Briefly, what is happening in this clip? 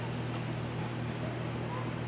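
Steady low hum under an even hiss of background noise, unchanging throughout, with no barking or other clear events.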